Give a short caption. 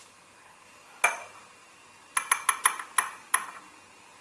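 A metal measuring spoon clinking against a glass jar as it scoops ground spice.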